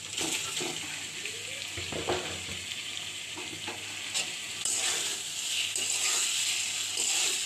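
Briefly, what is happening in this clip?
Onion masala and snakehead fish frying in mustard oil in a metal wok, sizzling steadily while a metal spatula stirs and scrapes, with frequent clicks and scrapes against the pan.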